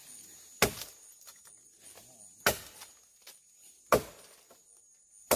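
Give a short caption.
Machete chopping wood.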